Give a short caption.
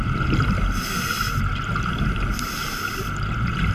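Underwater sound during a dive.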